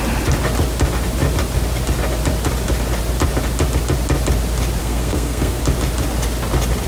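Fine-tip marker drawing on paper: irregular light ticks and scratches of the pen tip as strokes are made, over a low steady hum.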